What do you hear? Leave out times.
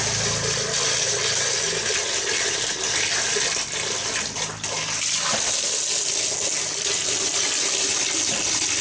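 Water running from a hose and splashing steadily into plastic basins and a pot on a concrete floor.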